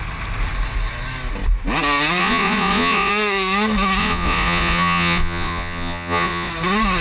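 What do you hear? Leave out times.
Motocross bike engine revving hard under way, its pitch climbing and falling as the throttle is worked, with several spells of backing off where it drops quieter before opening up again.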